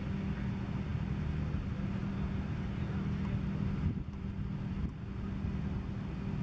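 A steady low droning hum runs throughout, with a single knock of a cricket bat hitting the ball about four seconds in.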